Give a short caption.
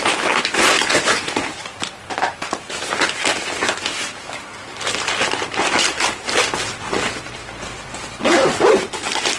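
Rustling and crinkling of packets and small items handled and pushed into a backpack, with irregular light clicks and knocks.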